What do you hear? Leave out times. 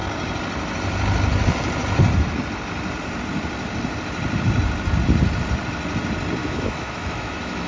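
Sonalika 750 tractor's diesel engine running under a loaded tipping trailer, its revs swelling and falling in several surges.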